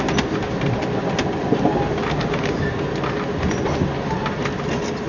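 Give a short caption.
Amtrak Coast Starlight passenger train running along the track, heard from inside the car: a steady rumble with scattered clicks and knocks from the wheels and car.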